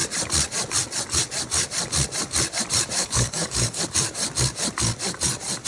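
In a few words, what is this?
handsaw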